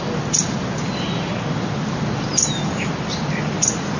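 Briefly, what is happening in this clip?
Bird chirps and short buzzy trills over a steady low hum.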